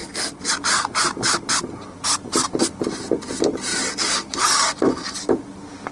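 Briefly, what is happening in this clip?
A paintbrush scrubbing paint onto a stretched canvas in quick back-and-forth strokes. The strokes come in short bursts.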